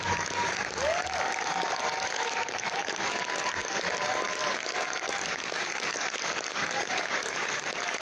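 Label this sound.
audience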